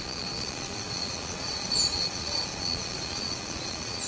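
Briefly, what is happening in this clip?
A chorus of crickets and other insects trilling steadily, several high-pitched trills layered over one another.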